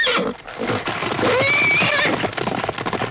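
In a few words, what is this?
horse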